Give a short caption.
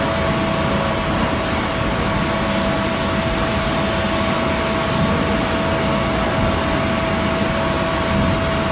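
Samsung SMEC PL60L CNC turning center running: a steady machine hum with a constant whine.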